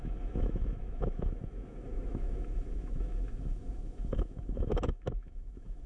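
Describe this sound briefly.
E-bike rolling over a rough, rocky dirt track, heard through the camera microphone: wind on the microphone and a heavy rumble, with constant irregular knocks and rattles as the bike jolts over stones.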